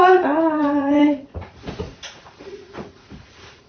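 A voice humming a short wordless tune, gliding up and down and ending on a held low note about one and a half seconds in. Faint knocks and bumps follow.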